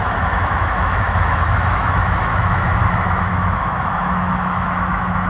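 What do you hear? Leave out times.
Steady low vehicle-engine drone with a constant hiss of traffic noise, heard from inside a vehicle.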